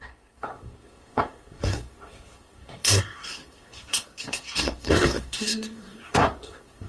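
Metal spoons clinking and scraping against metal bowls during a meal, in a string of irregular short clinks, the sharpest one about three-quarters of the way through.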